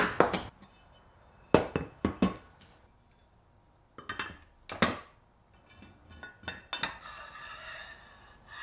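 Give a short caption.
Aluminium jig parts and tools clinking and knocking against each other and the wooden workbench as they are handled and fitted, in several short clusters of sharp metallic clicks.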